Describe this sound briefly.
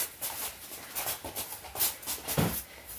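Two wrestlers hand-fighting on a wrestling mat: scattered scuffs of feet and slaps of hands.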